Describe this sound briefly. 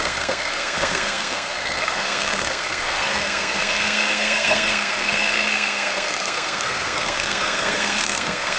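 Electric hand mixer switched on and running, its beaters whirring through thick cheesecake batter and eggs in a glass bowl.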